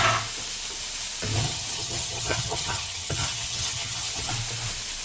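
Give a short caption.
Rice vermicelli and prawns stir-frying in a hot wok: a steady sizzle, with the spatula tossing and scraping the noodles.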